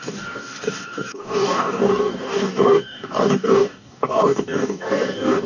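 Stone muller (batta) rubbed back and forth over a stone grinding slab (sil), grinding soaked masoor dal into a soft paste: repeated rasping strokes, with a single knock about four seconds in.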